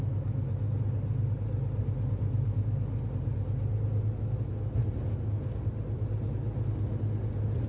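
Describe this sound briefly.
Steady low drone of a vehicle's engine and tyres heard from inside the cab while cruising at highway speed.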